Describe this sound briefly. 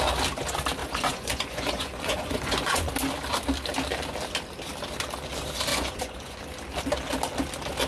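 Live Dungeness crabs clambering over one another in a plastic bin, their shells and claws knocking and scraping in irregular clicks, over a low steady hum.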